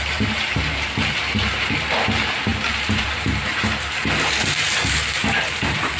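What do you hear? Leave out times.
Paneer pakoras frying in hot oil in a kadhai.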